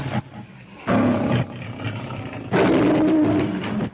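Lion roaring in a series of long, rough roars. One trails off in the first half-second, another starts about a second in, and a third, loud one runs from near three seconds to the end.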